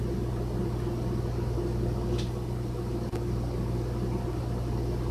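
Glass electric kettle heating water: a steady hum and hiss, with a couple of faint ticks.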